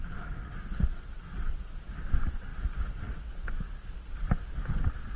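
Skis hissing and scraping through off-piste snow, the hiss swelling and fading with each turn, over a steady wind rumble on the microphone. A few sharp knocks come through, the loudest about two seconds in.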